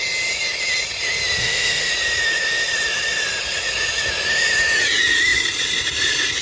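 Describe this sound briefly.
Hand brazing torch flame burning steadily with a hiss and a thin steady whistle, heating a copper refrigerant line joint at the service valve for silver brazing.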